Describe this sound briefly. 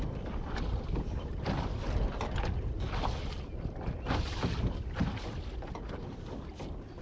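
Wind rumbling on the microphone aboard a sailboat under way, with a noisy wash and irregular knocks and clatters.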